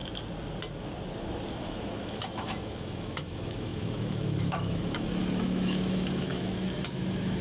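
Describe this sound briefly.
Burger patties sizzling on a flat-top griddle, with sharp clicks and scrapes of a metal spatula against the griddle plate scattered through.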